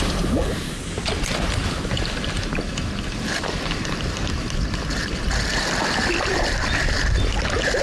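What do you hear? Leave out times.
A fish being played on a light spinning rod in a shallow stream: the spinning reel is cranked and water sloshes and splashes, over an uneven low rumble broken by scattered short clicks.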